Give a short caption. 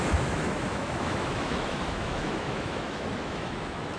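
Ocean surf washing against the jetty's rock boulders in a steady wash.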